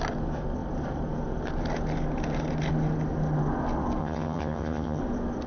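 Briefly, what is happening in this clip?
Steady low rumble of passing road traffic and room hum.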